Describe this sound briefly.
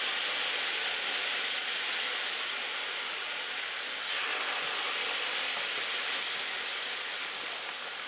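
Marinated snowshoe hare pieces searing in a hot cast iron frying pan.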